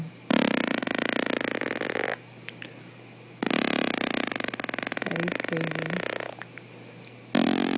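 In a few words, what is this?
baby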